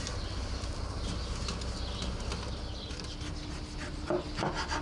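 A broad kitchen knife chopping grilled bell peppers on a bamboo cutting board: a quick run of sharp knocks of the blade on the wood about four seconds in, and one more near the end.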